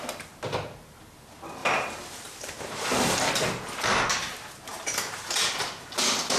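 Fabric electrician's tool bag being handled and opened: cloth rustling with several sharp knocks and clicks, the loudest near the end.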